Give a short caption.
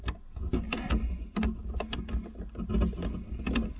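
A Torx screwdriver driving a screw into the rear-view mirror's mount to lock the mirror so it cannot wiggle. The driver gives many irregular small clicks and taps, with plastic scraping from the mirror and bracket being handled.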